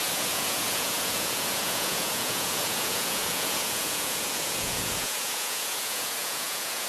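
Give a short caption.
Steady rushing of water from the Mississagi River's Aubrey Falls cascading over rock ledges close by.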